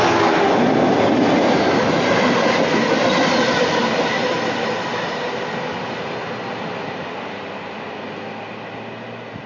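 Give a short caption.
A London Midland electric multiple unit passing at speed.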